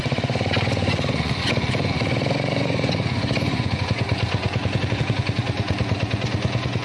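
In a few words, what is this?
motorcycle engine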